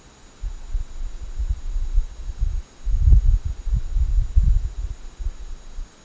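Wind buffeting the microphone: irregular low rumbling thumps, heaviest around the middle.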